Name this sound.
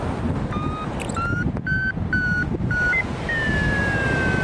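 variometer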